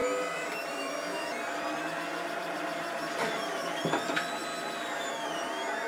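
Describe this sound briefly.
3D printer running a print: its stepper motors whine in repeated rising-and-falling glides as the print head moves back and forth, over a steady hum.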